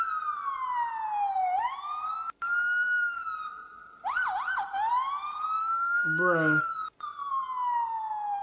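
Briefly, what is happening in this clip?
A boy imitating a police siren with his voice: a long wail that rises and falls slowly in pitch over several sweeps.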